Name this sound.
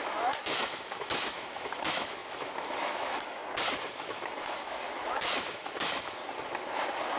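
fireworks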